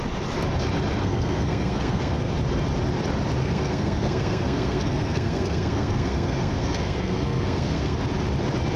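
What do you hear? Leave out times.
Loud, steady rumble of a Moscow Metro train in motion.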